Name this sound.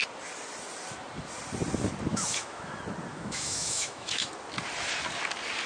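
spray can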